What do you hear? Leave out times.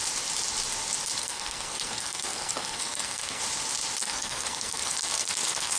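Panko-breaded rockfish fillet shallow-frying in oil in a cast-iron skillet: a steady sizzle with many small scattered pops and crackles.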